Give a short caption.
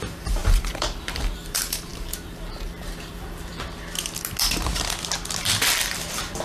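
Paper and trading cards handled on a padded tabletop: scattered soft rustles and light taps.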